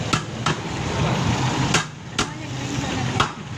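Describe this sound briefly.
Metal hammer striking the bead of a pay loader tire where it meets the steel rim, to break the bead loose from the rim.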